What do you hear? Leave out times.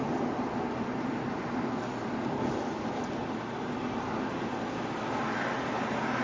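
A car driving steadily on a highway, heard from inside the cabin: a constant drone of engine and tyre noise.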